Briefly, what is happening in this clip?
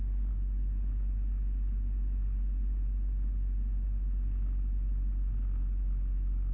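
Motorcycle engine running steadily at road speed under a heavy low wind rumble on the microphone.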